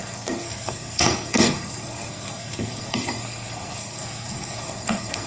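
Pork mince frying in a pan with a faint steady sizzle, stirred with a wooden spoon that knocks against the pan several times, loudest a little under one and a half seconds in.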